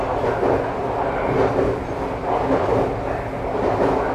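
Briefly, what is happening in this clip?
Nagano Electric Railway 2100 series 'Snow Monkey' electric train (the former JR 253 series) running, heard from inside the passenger car: a steady rumble with the wheels clacking over rail joints again and again.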